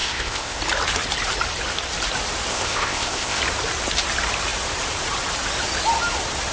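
Steady hiss of a waterfall and running water, with a few faint chirps.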